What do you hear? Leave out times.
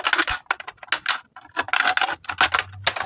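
Thin aluminium beer can being pierced and cut with a small blade: dense runs of rapid crackling clicks as the metal gives.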